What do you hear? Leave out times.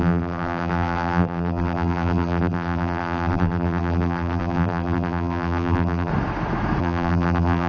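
Cummins 5.9-litre inline-six diesel of a Sterling L7500 truck running steadily, driving its Chelsea PTO hydraulics as the scissor-lift dump bed rises. It is a steady hum with a few steady tones in it.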